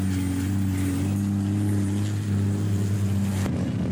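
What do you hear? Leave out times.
Big mud-truck engines running hard in deep muddy water.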